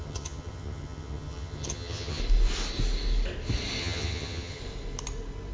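A person's heavy breath close to the microphone, a hissing exhale or sniff lasting about two seconds around the middle, with a low thump at its start. A few single sharp clicks come before and after it.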